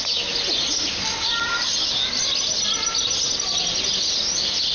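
Songbirds singing and chirping outdoors, with a fast trill of repeated high notes about two and a half seconds in, over a steady hiss.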